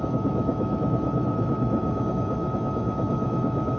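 Steady engine and rotor noise of a helicopter, heard from on board, with a constant high whine over it.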